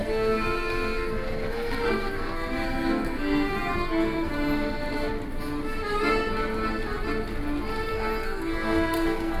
Chiang Kai-Shek Memorial Hall Station, Taipei - MRT Station
Accordion artists, Sony PCM D50 + Soundman OKM II